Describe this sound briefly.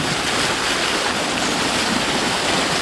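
High water pouring over a wooden weir into a churning pool: a loud, steady rush of falling water.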